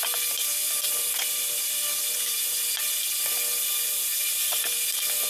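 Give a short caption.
Irregular small clicks and taps, about a dozen, from the Huawei Mate 20X's internal parts and housing being handled and pressed together.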